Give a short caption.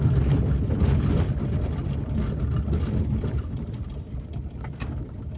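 Car driving on town streets, heard from inside the cabin: a steady low rumble of engine and tyres, dipping slightly in level a few times.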